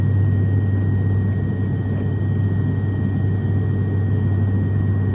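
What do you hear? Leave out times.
ATR 72 turboprop airliner heard inside the cabin beside the engine in flight: a steady, unbroken low propeller drone with a thin steady high tone above it.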